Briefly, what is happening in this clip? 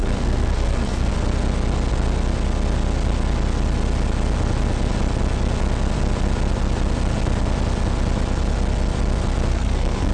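Loud, steady engine and wind rumble recorded from a moving vehicle, distorted and unchanging throughout.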